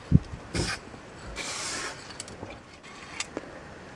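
Low-pressure Sigma spray paint can fired through a silver fat cap: a brief puff of hiss a little under a second in, then a longer hiss of under a second around the middle, a test dot and a line. A few light clicks and a knock come just before.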